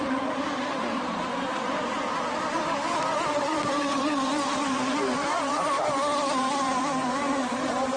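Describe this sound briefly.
Several gas-powered radio-controlled catamaran racing boats running flat out, their small two-stroke engines making an overlapping high buzz that wavers in pitch as they race around the course.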